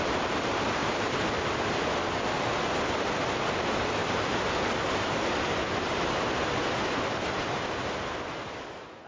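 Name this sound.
water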